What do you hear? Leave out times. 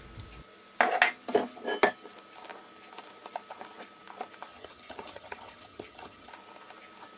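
Silicone spatula knocking and scraping against a stainless steel mixing bowl while folding egg yolks into whipped egg whites.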